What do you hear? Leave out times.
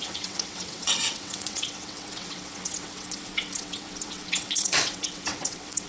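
Egg deep-frying in a wok of hot oil into a crispy omelette, sizzling with frequent sharp crackles and pops, while a metal mesh strainer stirs and taps in the wok. A steady low hum runs underneath.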